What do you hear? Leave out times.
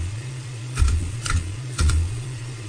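Computer keyboard being typed on slowly: about a dozen faint, separate keystrokes at uneven intervals.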